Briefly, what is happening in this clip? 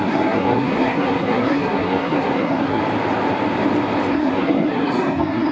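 Berlin U-Bahn H-series train running, heard from inside the car: a steady rumble of wheels on rails with a constant low hum.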